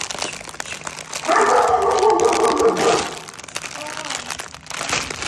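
Plastic packaging crinkling as wrapped items are handled. A drawn-out voice-like sound of about two seconds is heard over it in the middle.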